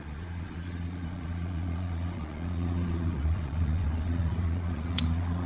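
A steady low machine hum, swelling slightly midway, with one sharp click about five seconds in.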